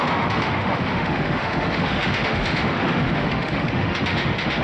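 Rapid machine-gun fire in a dense din of battle gunfire, with a short falling whistle about one and a half seconds in.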